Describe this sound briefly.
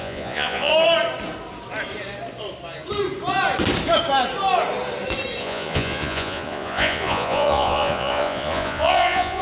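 8.5-inch rubber dodgeballs thrown, striking and bouncing on a hardwood gym floor, several sharp smacks ringing in a large echoing hall, over players' overlapping shouts and calls.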